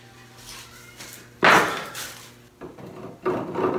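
A single loud knock about one and a half seconds in, then a few light clicks, and near the end the first rasping strokes of a hand rip saw cutting into a board held in a bench vise.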